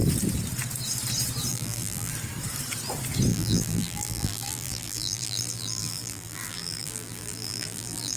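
Small birds chirping, a stream of short, high, repeated calls over a steady outdoor background, with a low rumble at the start and another about three and a half seconds in.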